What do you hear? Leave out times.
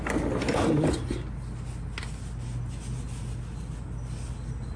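Handling noise.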